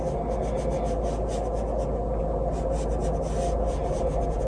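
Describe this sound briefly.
Watercolor paintbrush stroking paint onto laser-cut birch plywood: soft, faint scratchy brushing over a steady low hum, with an occasional faint tick.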